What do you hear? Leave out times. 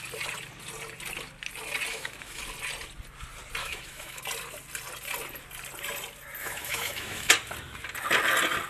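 Milk squirting into a steel bucket in repeated short spurts as a cow is milked by hand.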